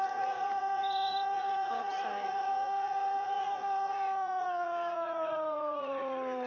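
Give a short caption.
Football commentator's long, drawn-out goal cry.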